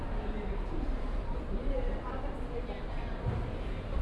lisbon, airport - soundwalk
soundwalk through different parts and levels of lisbon airport. walks starts at the entrance 1st floor and ends in parking area.
binaural, use headphones.
Lisbon, Portugal, 4 July 2010, ~13:00